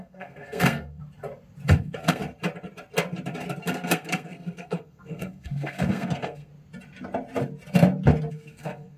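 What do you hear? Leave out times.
A rodent moving about inside a metal wire-mesh cage trap, rattling and clicking against the wire in quick irregular clatters.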